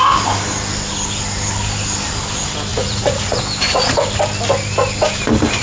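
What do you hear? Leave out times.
Chicken clucking.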